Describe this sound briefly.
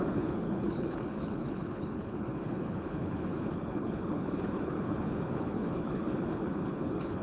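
Airflow rushing over an RC glider's onboard camera as the glider flies with its electric motor off. The steady rush swells and fades a few times.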